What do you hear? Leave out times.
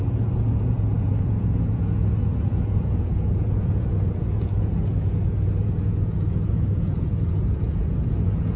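Steady low drone of a moving car at highway speed, engine and tyre noise heard from inside the cabin.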